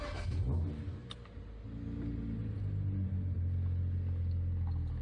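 BMW N55 turbocharged inline-six running at idle, heard from inside the car's cabin, with a brief clatter about half a second in. The engine is freshly started and still running rich while it relearns.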